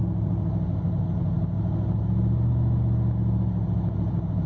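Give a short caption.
Car engine on Megasquirt engine management being cold-started at 35 degrees. After a few clicks.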